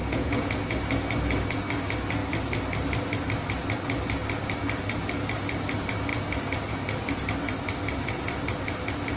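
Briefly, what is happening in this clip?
Siemens front-loading washing machine running its wool wash, the drum turning with a rapid, even clicking over a low motor hum.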